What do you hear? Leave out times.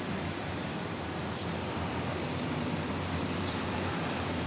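Road traffic.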